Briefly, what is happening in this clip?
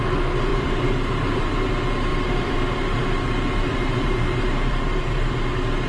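2004-built ship's deck crane machinery running steadily, heard from inside its cab: a loud, even low hum with faint steady whining tones above it.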